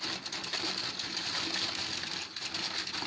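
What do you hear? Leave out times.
Small battery-powered toy train motors and plastic gearboxes running with a rattly whir as the two engines push against each other nose to nose. It comes in two stretches.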